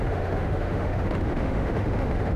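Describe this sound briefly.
Sym Wolf 150's single-cylinder four-stroke engine running steadily while riding, largely buried under heavy wind buffeting on the microphone.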